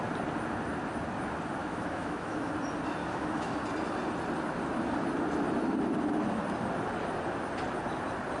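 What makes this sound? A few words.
traffic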